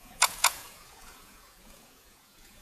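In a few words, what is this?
computer mouse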